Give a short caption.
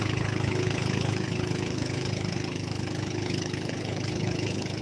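Engine of a motorized outrigger fishing boat (bangka) running steadily at an even speed.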